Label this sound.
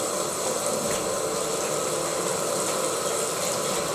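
tap water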